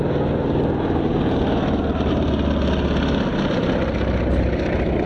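Lisunov Li-2 flying past, its two nine-cylinder Shvetsov ASh-62IR radial engines and propellers giving a loud, steady drone. The engine note shifts a little lower past the middle as the aircraft passes and draws away.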